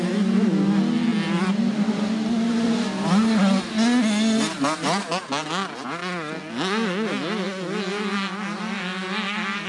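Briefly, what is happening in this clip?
Several motocross dirt bike engines racing, revving hard and dropping back again and again as the riders shift and work the throttle over the jumps, so the pitch keeps rising and falling.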